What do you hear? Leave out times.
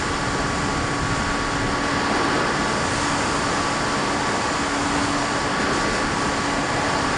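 A radio-controlled FPV aircraft's motor and propeller in flight, holding a steady hum at constant throttle under a loud, even rush of air.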